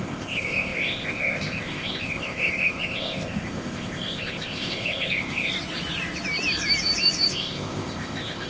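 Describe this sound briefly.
Songbirds singing in woodland: many short chirps and repeated high trills from several birds.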